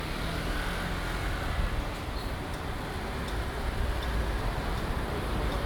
At the roadside, Sound from the Restaurant, Traffic Sound, Very hot weather